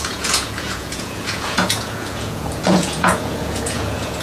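A few scattered light clicks and clinks of dishes and puris being handled while eating pani puri, with two louder clinks about three seconds in.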